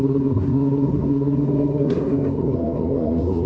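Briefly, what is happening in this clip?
Sportbike engine dropping in revs.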